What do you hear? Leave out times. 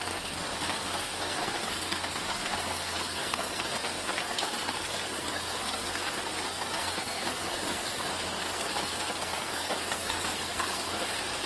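Steady rain falling on forest and grass, an even wash of sound with no breaks.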